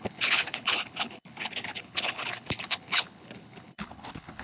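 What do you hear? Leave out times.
Kaweco fountain pen nib scratching faintly on notebook paper in short handwriting strokes.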